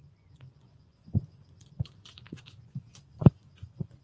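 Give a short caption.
Footsteps on sandy ground and handling knocks: irregular soft thumps.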